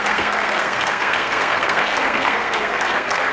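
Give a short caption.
Theatre audience applauding.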